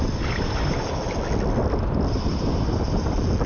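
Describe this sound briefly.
Wind buffeting the microphone on open water.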